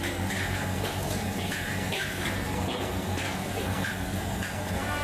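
Steady low machine hum under a haze of noise, with scattered clicks and clatter, typical of a busy open food-court kitchen.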